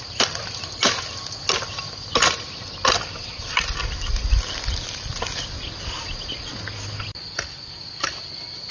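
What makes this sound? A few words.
hoe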